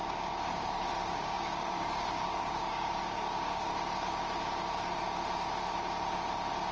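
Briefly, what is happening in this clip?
Spray-painting equipment running with a steady, loud mechanical drone and no breaks.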